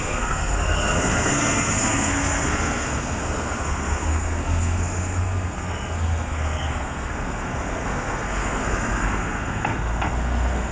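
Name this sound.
bus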